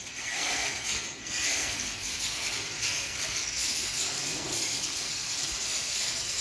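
Steady hiss of industrial background noise in a large factory hall.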